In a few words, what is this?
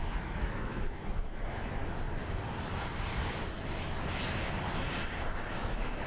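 airplane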